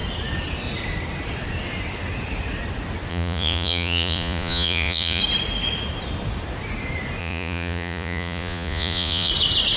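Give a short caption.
A songbird singing.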